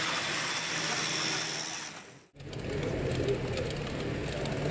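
Model trains running on a layout: a steady whirring hiss of small electric motors and wheels on rail. The sound cuts out briefly about halfway, then comes back lower and rumbling, with light ticks of wheels on the track.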